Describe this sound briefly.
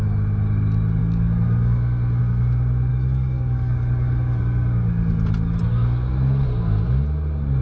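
Nissan GT-R's twin-turbo V6 heard from inside the cabin. It idles steadily with a few short blips of the throttle.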